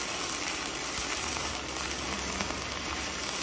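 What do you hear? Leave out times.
Stick (MMA electrode) welding arc from a Weldinger MEW 180 miniSYN inverter welder running a bead on steel.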